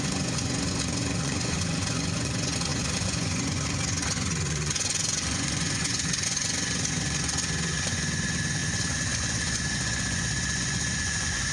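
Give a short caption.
The Caterpillar diesel engine of a 1954 Chicago Pneumatic portable air compressor being started.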